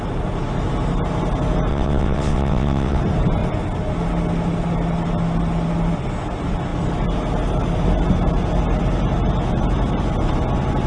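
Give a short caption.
Steady drone of a loaded semi truck's diesel engine and tyre noise at highway speed, heard from inside the cab.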